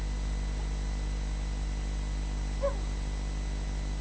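Steady low electrical hum and hiss of an old broadcast tape recording, with one brief faint chirp about three seconds in.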